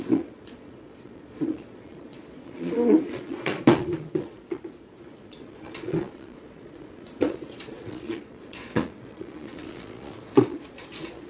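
Eating by hand from a stainless steel plate: fingertips tapping and scraping on the steel while picking apart a piece of fish, giving irregular sharp clicks every second or two.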